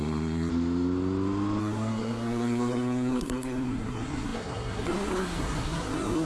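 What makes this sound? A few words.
motorcycle engine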